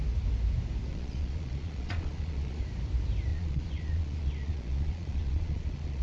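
A bird giving a few short chirps, each falling in pitch, over a low background rumble, with one sharp tick about two seconds in.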